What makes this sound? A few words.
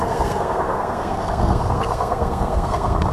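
outdoor ambience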